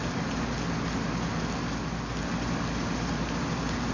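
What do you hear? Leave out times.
Plastic trash bag crinkling and rustling as a seat cover is worked down over a bag-wrapped foam seat back, with a steady low hum underneath.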